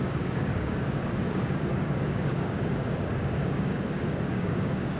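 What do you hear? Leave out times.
Steady drone of an Airbus A330-300 cabin in flight: engine and airflow noise, even and unchanging, heaviest in the low rumble.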